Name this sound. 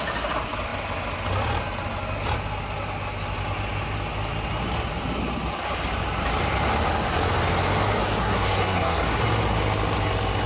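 diesel engine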